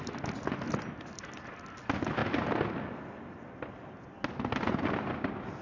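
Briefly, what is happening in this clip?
New Year's fireworks going off.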